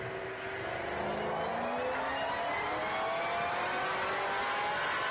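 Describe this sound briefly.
Ford Shelby GT500's supercharged V8 on a chassis dyno: it runs at low revs.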